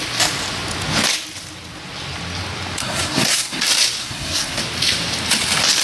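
Irregular sharp clicks, about seven of them, the first alone and the rest closer together in the second half, over a faint steady hiss.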